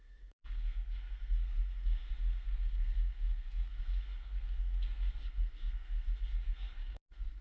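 Heavy wind buffeting on the microphone with road noise while riding an electric scooter, a loud steady low rumble. The sound drops out completely twice for a split second, about half a second in and near the end.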